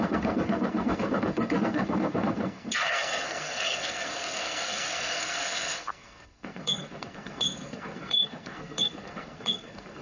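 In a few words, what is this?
forge bellows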